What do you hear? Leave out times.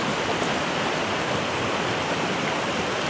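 Shallow rocky river rushing through rapids over boulders: a steady, unbroken rush of white water.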